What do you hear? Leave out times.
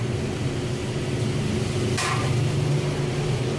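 A metal ladle clinking several times against a large aluminium cooking pan.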